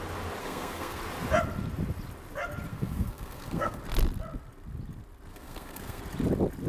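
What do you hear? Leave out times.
Wind buffeting the microphone of a camera riding along on a bicycle.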